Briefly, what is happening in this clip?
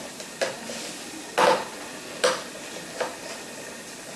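Small screwdriver and screws tapping and clicking against a laptop's display panel and frame as the corner screws are fastened.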